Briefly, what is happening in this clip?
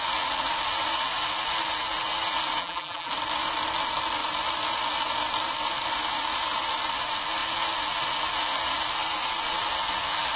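Homemade machine for working the valve seat of a Bosch common-rail injector running, its tool striking the seat at a fast rate in a dense mechanical rattle.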